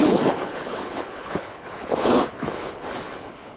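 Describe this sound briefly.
Deer in a mixed herd calling: a few short calls.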